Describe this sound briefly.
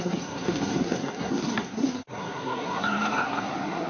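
City trams rolling along street tramway rails.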